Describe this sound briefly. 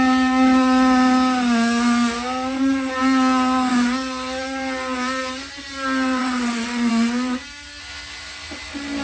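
Oscillating multi-tool cutting into wood siding: a steady pitched hum whose pitch sags each time the blade bites.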